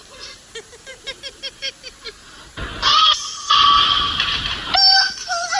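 Young children squealing and shrieking in loud, high-pitched bursts from about halfway through. Before that comes a faint, quick run of short vocal sounds, about seven a second.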